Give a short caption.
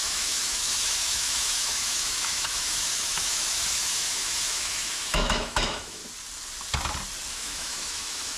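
Vegetables sizzling in a hot stainless steel pan on a gas burner while being stir-fried with metal utensils that clink and scrape against the pan, with a few sharp knocks.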